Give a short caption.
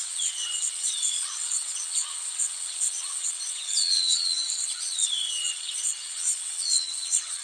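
Countryside ambience: a steady, rapidly pulsing high insect chirr.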